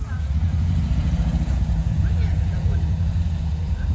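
A motor vehicle's engine running at low speed: a steady low rumble that swells about half a second in, with faint voices in the background.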